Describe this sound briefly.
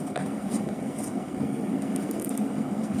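Metallised foil wrapper of a sweet pack crinkling and tearing as it is cut with scissors and peeled open by hand.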